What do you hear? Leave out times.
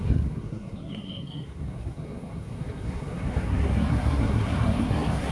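JCB backhoe loader's diesel engine running under work.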